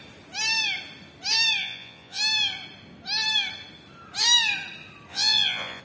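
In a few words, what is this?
kitten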